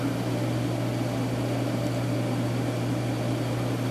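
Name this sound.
hum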